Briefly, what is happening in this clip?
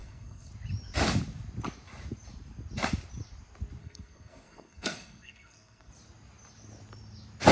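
A foice (long-handled brush hook) being swung into tall weeds and grass.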